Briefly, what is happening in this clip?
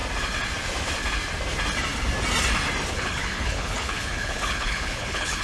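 Freight train of hopper wagons passing close by over a level crossing: a loud, steady rumble and clatter of wheels on the rails.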